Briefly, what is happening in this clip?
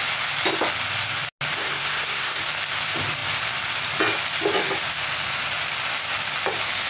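Steady sizzle of onions, green chillies and flaked shark fish frying in a pan, with frequent scrapes and taps of the spatula as the mixture is stirred.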